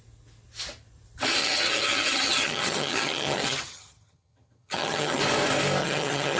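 Cordless reciprocating saw cutting through wood, trimming an excess piece flush with a furniture surface. The saw starts about a second in, cuts for about two and a half seconds, stops for about a second, then cuts again.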